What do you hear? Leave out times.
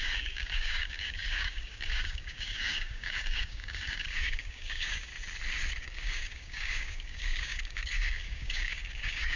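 Footsteps crunching and shuffling through deep snow, with clothing rustle and a low rumble of wind and handling on the microphone.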